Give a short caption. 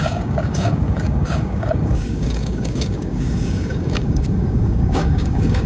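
Broth boiling in a metal pot on a portable gas stove: a steady low rumble.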